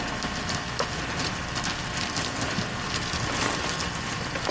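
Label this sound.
footsteps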